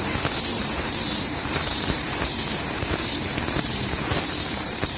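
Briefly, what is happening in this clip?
Tractor engine running steadily, driving a Metal-Fach Z560 bale wrapper that turns a round bale as stretch film winds onto it, under a steady high hiss.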